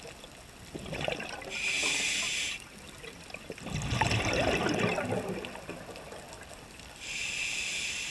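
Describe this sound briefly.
Scuba diver breathing through a regulator underwater.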